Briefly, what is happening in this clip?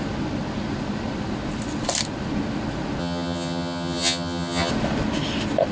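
A small cake being crushed under a sock-clad foot on a wooden floor.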